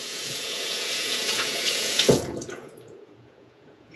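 Water running steadily from a bathroom sink tap, shut off with a knock about two and a half seconds in.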